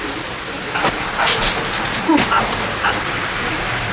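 Several short, high animal whimpers. The loudest comes a little past halfway.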